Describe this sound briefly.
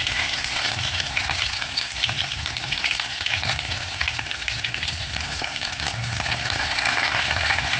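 Sliced red onions, green chillies and curry leaves sizzling and crackling in hot oil in a pot over a wood fire, stirred with a spoon.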